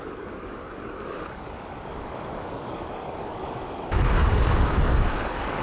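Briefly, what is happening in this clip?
Sea waves washing against a rocky shore, with wind buffeting the microphone.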